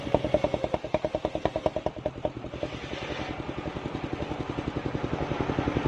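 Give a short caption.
Engine of a portable circular sawmill running steadily.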